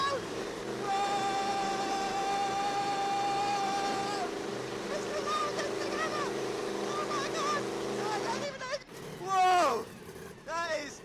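Bone Shaker monster truck's engine running loud, heard from inside the cab, with a passenger's excited yells and a long held high cry over it. The engine noise drops away about eight and a half seconds in, and loud whoops follow.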